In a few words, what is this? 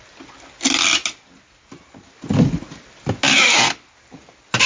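packing tape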